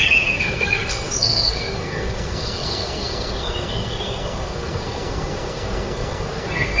mec suivant du 20/04/2020 à 07h35 effectué en XY à la fenêtre de mon studio micros DM8-C de chez Prodipe (dsl) XLR Didier Borloz convertisseur UAD Apollo 8 Daw Cubase 10 pro . Pas de traitement gain d'entrée +42Db . Eléments sonores entendus essentiellement des oiseaux quelques véhicules et des sons de voisinage